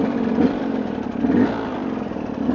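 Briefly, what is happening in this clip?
Dirt bike engine running at low speed over rough ground, its pitch wavering as the throttle is worked unevenly.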